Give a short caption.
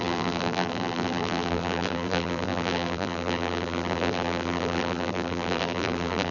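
Plastic crushing and washing line running, with loud steady machinery noise from the plastic crusher and conveyor motors.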